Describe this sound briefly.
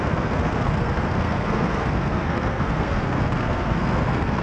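Light single-engine airplane in level cruise: a steady, loud drone of the piston engine and propeller mixed with rushing airflow.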